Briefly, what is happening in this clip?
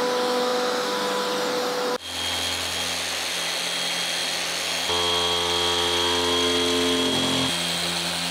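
Small cordless polisher with a foam pad running steadily on a car's light lens, its motor giving a steady whine.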